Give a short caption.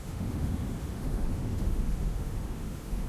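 Heavy rain falling on a car's roof and windscreen, heard from inside the car.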